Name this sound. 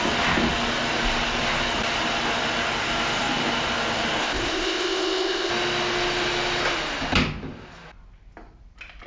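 vacuum cleaner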